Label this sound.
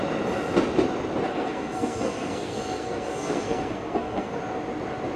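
train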